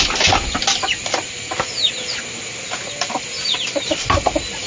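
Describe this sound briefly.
Chickens.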